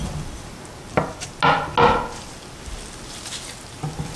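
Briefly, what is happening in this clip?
A thin metal stirrer tapped against the rim of a glass beaker: three sharp taps.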